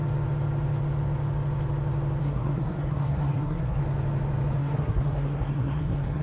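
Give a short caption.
Detroit Diesel engine of a Peterbilt 379 big rig running at a constant speed: a steady, unchanging low drone.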